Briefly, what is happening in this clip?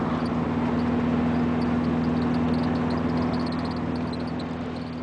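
VW Super Beetle rat rod's engine running under way, heard from inside the car with road and wind noise.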